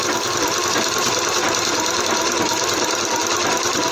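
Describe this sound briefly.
Usha sewing machine running steadily, its needle stitching a fast, even rhythm through cotton blouse fabric as a line of topstitching goes along a seam's edge.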